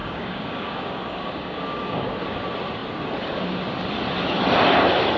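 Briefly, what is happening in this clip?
ATR 72-500 airliner's two Pratt & Whitney PW127 turboprop engines and propellers on final approach to landing, growing louder as it nears. A steady whine runs over the engine noise and sinks slightly in pitch in the later part.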